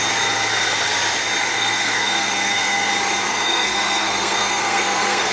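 Dyson cordless stick vacuum running steadily with its small furniture attachment passed over fabric sofa upholstery: an even rushing hiss with a steady hum and a high whine.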